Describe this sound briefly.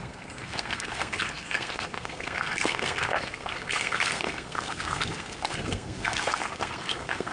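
Hands and feet sloshing and splashing through shallow muddy water, in irregular scattered splashes.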